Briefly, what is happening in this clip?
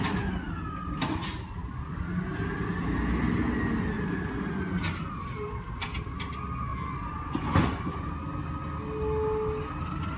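Peterbilt 320 garbage truck with an Amrep automated side-loader body working the curb.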